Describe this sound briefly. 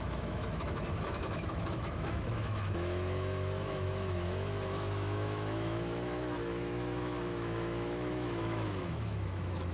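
Side-by-side UTV engine running under throttle on a dirt track, heard from inside the open cab; its pitch rises and falls as it accelerates and slows.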